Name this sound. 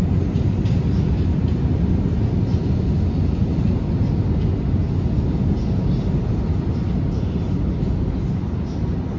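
subway train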